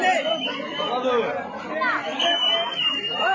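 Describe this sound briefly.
A large crowd of men talking and shouting over one another, many voices at once in a continuous hubbub with no single voice standing out.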